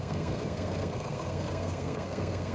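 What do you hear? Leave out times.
Kubota DC-70 Plus combine harvester's diesel engine and machinery running steadily while harvesting corn, a continuous low hum.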